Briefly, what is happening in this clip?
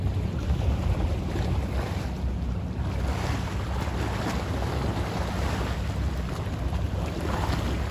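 Wind buffeting the microphone with a steady low rumble, over small sea waves washing against shoreline rocks in slow surges.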